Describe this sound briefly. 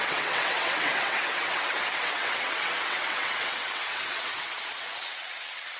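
O gauge model trains running on three-rail track.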